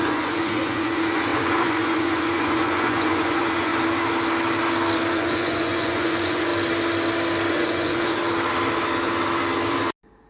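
Electric hand blender with a chopper-bowl attachment running steadily, pureeing chopped banana with a little water. The motor hum stays even, then cuts off suddenly near the end.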